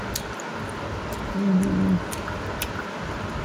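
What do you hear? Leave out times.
Fingers working chicken curry and rice on a steel plate: faint, scattered small wet clicks over a steady hiss.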